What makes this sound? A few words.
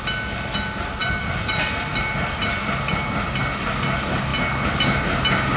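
diesel locomotive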